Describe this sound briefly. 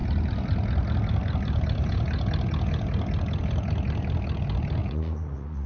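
Loud motor-vehicle engine running with a steady, rapidly pulsing exhaust note.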